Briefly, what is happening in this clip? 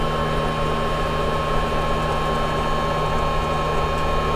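Steady hum and hiss with a constant thin high whine, the running noise of electrical equipment on a workbench.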